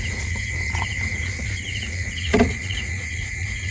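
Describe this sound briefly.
Crickets chirping in a steady, regular pulse over a constant high insect drone and a low hum, with a few faint clicks and knocks scattered through.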